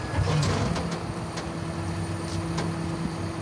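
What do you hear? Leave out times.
Rear-loader garbage truck running with its engine and hydraulics at a steady pitch while the cart tipper and packer work.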